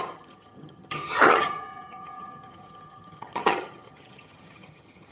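Metal spatula knocking against a metal kadai three times. The second knock, about a second in, is the loudest and leaves the pan ringing for about two seconds.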